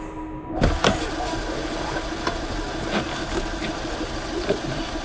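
Car engine idling, heard from inside the cabin, with two sharp knocks about a second in.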